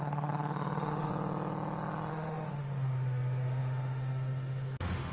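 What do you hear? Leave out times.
Sports cars accelerating hard away one after another, engines revving up through the gears so that the pitch climbs and drops at each shift; one of them is a Ford Mustang. After an abrupt break, another car's engine runs with a steadier, lower note.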